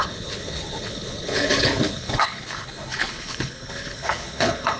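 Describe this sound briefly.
Pots, bowls and metal utensils knocking and clinking irregularly during food preparation.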